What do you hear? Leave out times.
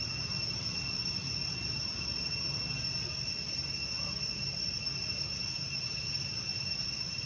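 Steady, high-pitched drone of insects in the forest, several unbroken tones held throughout, over a faint low rumble.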